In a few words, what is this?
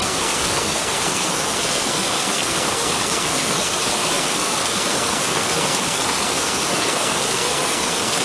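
thunderstorm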